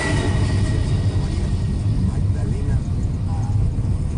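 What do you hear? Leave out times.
Steady low engine and road rumble of a car heard from inside its cabin while driving.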